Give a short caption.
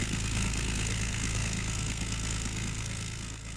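Tractor engine running.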